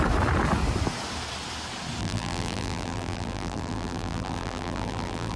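Carrier outdoor air-conditioner condensing unit running. The fan's air rushes loudly for about the first second, heard close over the top fan grille, then it drops to a steadier, quieter hum.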